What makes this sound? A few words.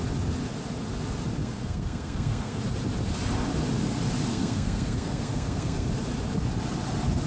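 waves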